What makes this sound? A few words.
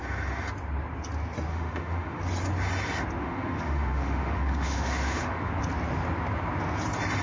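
car engine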